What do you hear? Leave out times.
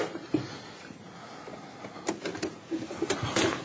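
Sheet-metal clicks and knocks from an HP Integrity server blade being handled by hand: latches, covers and panels snapping and clattering in an irregular series.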